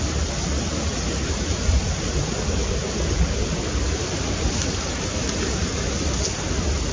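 Steady outdoor rushing noise over a fluctuating low rumble, with two faint brief ticks in the second half.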